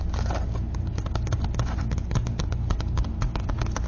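Fingernails tapping and scratching on a glittery police-style cap, an irregular run of light, crisp taps that grows denser from about a second in.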